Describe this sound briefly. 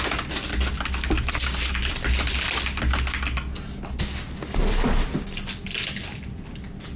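Typing on a computer keyboard.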